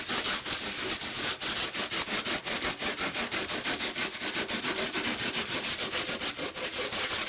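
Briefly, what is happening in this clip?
Fast, steady scraping strokes of a hand abrasive tool shaving down a Styrofoam block.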